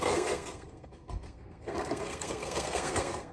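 Plastic liner bag of a cardboard cereal box crinkling and rustling as it is pulled open, in two spells with a short lull about halfway.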